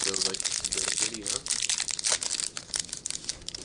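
Foil wrapper of a Topps baseball card pack crinkling in the hands as it is opened. The crackles are loudest right at the start and thin out near the end.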